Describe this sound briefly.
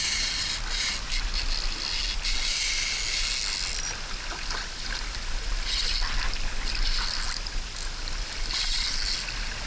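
Small waves slapping and splashing against a kayak's hull in irregular surges, over a steady low rumble.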